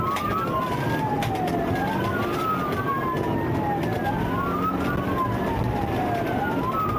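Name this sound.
police siren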